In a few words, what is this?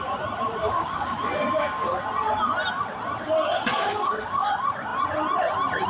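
siren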